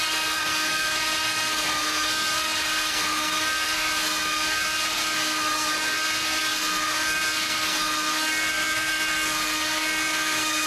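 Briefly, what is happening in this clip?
Hand-held power-carving mini grinder with a foam-backed sanding pad running steadily while sanding the hollow of a wooden bowl: a constant high motor whine over the hiss of abrasive on wood.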